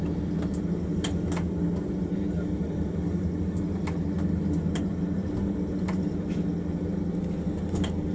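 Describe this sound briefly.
Steady low machine hum with scattered sharp metallic clicks, in a shed where railway carriages are having their wheelsets changed for a different track gauge.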